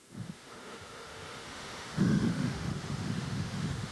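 Soundtrack of a synchronized swimming video playing over a hall's speakers: a noisy rumble that comes up early and swells about two seconds in.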